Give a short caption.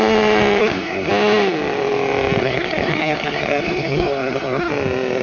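Small nitro glow engine of a radio-controlled truck running at a steady high pitch.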